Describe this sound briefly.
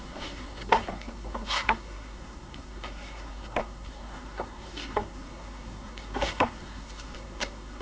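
Palette knife dabbing and scraping thick paint on a canvas: irregular light taps and clicks, with a steady low hum underneath.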